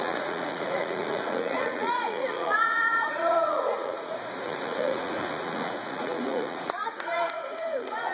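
Swimmers splashing through freestyle strokes in an indoor pool, a continuous rushing of water, with spectators' shouts and calls of encouragement rising and falling over it throughout.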